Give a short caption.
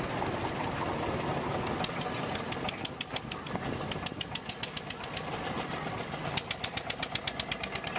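Small narrow-gauge diesel locomotive engines running.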